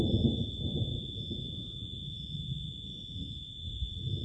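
Thunder rumbling low, fading over the first second or two and swelling again near the end.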